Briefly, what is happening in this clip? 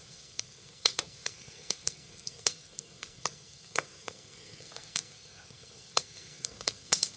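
Wood fire crackling in a wood stove firebox.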